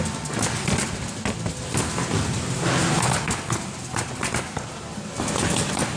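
Pneumatic roofing nail guns firing as asphalt shingles are nailed down: sharp shots in quick, irregular runs, often several a second, with a short lull past the middle.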